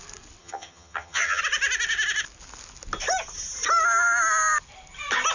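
A run of about five high, wavering, goat-like bleats and squealing cries, some gliding in pitch and the longest trembling for about a second.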